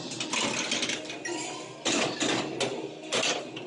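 Star Wars pinball machine in play during multiball: flippers, solenoids and balls clacking and knocking in sharp, irregular hits over the machine's game sounds.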